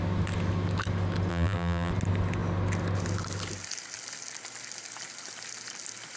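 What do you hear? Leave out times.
A raw egg being cracked onto hot asphalt.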